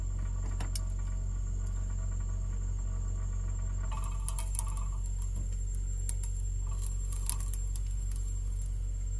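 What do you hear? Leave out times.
Chikuwa fish-cake tubes being laid into a small frying pan with wooden chopsticks: a few light taps of the chopsticks on the pan.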